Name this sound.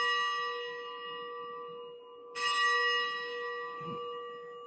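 bell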